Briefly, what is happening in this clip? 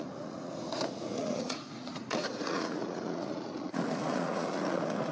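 Skateboard wheels rolling on concrete, broken by many sharp clacks of the board: tail pops, landings and the deck slapping the ground during tricks.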